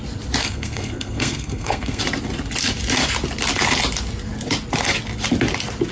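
Scissors cutting through packing tape and cardboard on a parcel box, with crinkling and scraping of the tape and card. The snips and scrapes come at uneven intervals, and a sharp snip about two and a half seconds in is the loudest.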